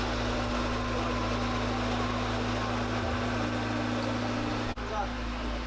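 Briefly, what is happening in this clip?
Steady drone of an engine running.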